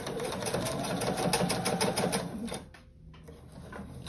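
Sewing machine stitching a short seam through the binding, a rapid even run of stitches that stops about three seconds in.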